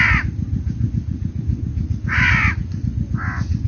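A crow cawing three times, the third call shorter, over a steady low rumble.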